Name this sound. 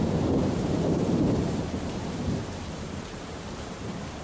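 thunderstorm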